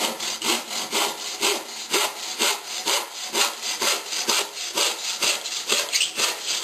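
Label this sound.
handsaw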